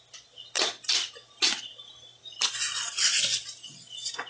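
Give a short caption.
A folded paper mask being handled, with irregular clusters of short paper rustles and crinkles.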